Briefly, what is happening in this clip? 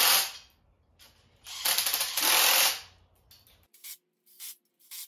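Impact gun on a low setting running head bolts down onto a 6.1 Hemi cylinder head, just snugging them without torquing.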